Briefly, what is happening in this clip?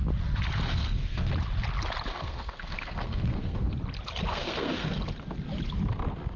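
Wind buffeting the microphone as a steady low rumble.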